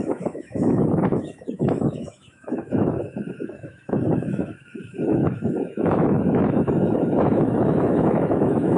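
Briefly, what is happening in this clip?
Moving motorcycle: wind rushing over the microphone together with engine and road noise.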